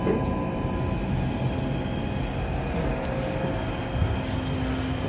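Kone traction elevator heard from inside the car: a steady low rumble with several steady hum tones, and a short click about half a second in.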